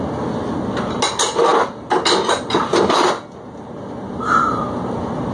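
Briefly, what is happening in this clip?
Metal dumbbells clanking and knocking together as they are set down.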